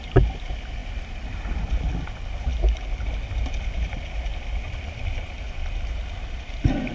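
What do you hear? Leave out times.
Muffled underwater sound picked up by a GoPro: a steady low rumble of moving water with a few sharp clicks and knocks.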